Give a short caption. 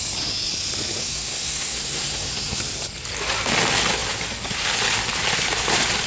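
A steady high-pitched hiss.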